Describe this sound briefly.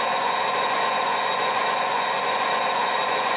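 MTH RailKing O-gauge SD45 model locomotive's onboard speaker playing its replaced diesel engine sound file, the simulated prime mover running steadily at a held throttle level.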